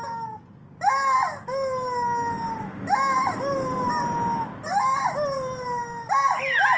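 Rubber screaming-chicken squeeze toys squawking: about four long squawks in a row, each starting sharply and then held while slowly falling in pitch, with a more wavering squawk near the end.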